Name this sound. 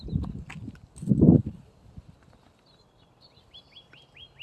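bird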